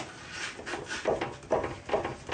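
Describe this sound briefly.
Metal clicks and knocks from a lathe chuck being adjusted by hand, its jaws set and tightened on a workpiece.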